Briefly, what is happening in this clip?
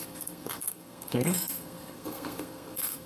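A few small, sharp metallic clicks and ticks from an iPhone's ejected SIM card tray and SIM card being handled during a SIM swap.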